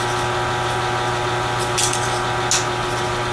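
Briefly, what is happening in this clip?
A steady background hum, with a few soft, brief ticks and rustles from sprinkles being spooned from a bowl onto a pie on a ceramic plate.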